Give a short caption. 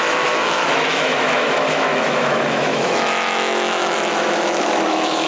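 A field of outlaw late model race cars with V8 engines running around a paved oval.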